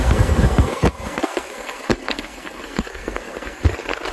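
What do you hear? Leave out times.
Hadley air horn on a White GMC WIA64T semi truck sounding as a chord of steady tones over heavy road and wind noise at highway speed.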